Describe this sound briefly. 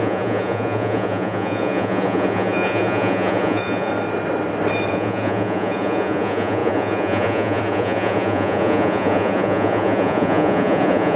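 Miniature park train riding along, heard from an open passenger car: a steady rumble and rattle of the wheels and cars under a low, even hum.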